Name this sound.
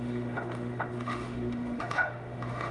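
screwdriver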